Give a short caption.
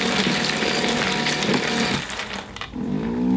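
NEMA 17 stepper motor in a homemade cereal dispenser running steadily, pushing goldfish crackers out of a plastic container.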